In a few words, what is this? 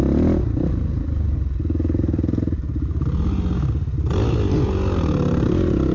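dirt bike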